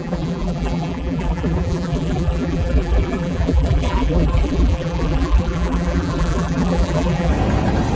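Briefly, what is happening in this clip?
Freight cars rolling past close by: a steady rumble of steel wheels on rail, with the clickety-clack of wheelsets passing over the track.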